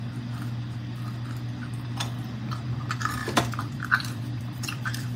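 A person chewing a stick-shaped snack close to the microphone: soft crisp crunches start about two seconds in, over a steady low hum.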